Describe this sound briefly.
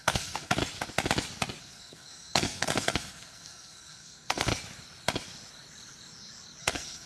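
TNT Aerial Power consumer firework barrage cake firing.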